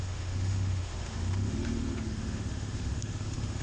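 Jeep Wrangler Rubicon's engine running at a slow crawl with a steady low drone as it climbs over a boulder, with a few faint clicks scattered through.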